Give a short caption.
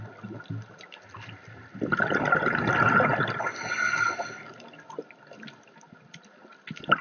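Scuba diver breathing through a regulator.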